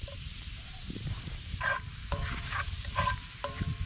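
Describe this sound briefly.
Fat sizzling in a cast iron skillet on campfire coals, over a low rumble.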